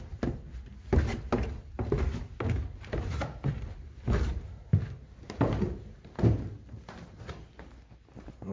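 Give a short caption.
Footsteps going down basement stairs: a string of irregular thumps, with handling noise from a handheld camera.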